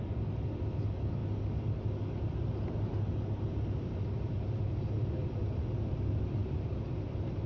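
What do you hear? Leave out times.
Cabin noise of a Fokker turboprop airliner on final approach: the engines and propellers drone steadily with a strong low hum, unchanging throughout.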